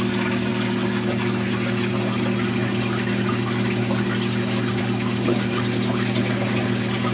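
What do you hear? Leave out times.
Saltwater aquarium pumps and water circulation running steadily: a constant low hum under a continuous rush and trickle of water.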